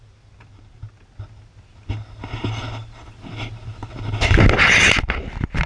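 Muffled knocks and rubbing from a camera being handled inside a waterproof housing, with a louder scraping rush about four and a half seconds in.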